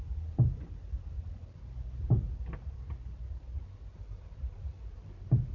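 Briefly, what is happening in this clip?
A male northern cardinal flying at and pecking a car's side mirror, fighting its own reflection: four dull knocks at uneven intervals, heard through the closed car window, with lighter ticks in between.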